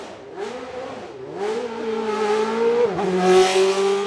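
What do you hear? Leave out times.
Leyton House March-Judd Formula One car's naturally aspirated 3.5-litre Judd V8 at high revs.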